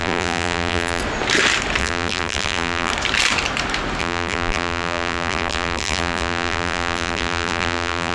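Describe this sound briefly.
Packaging crinkling as items are handled and lifted out of a plastic basket.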